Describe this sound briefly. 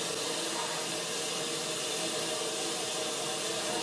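A steady, even hiss with a faint hum of several held tones under it, unchanging throughout.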